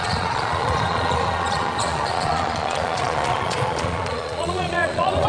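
Youth basketball game on a hardwood gym court: the ball bouncing and players' shoes striking the floor, with voices calling out. Several high squeaks or calls come near the end.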